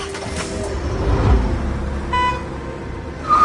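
Motor-vehicle noise: a car engine rumbling, a short beep about halfway through, then a steady high squeal near the end.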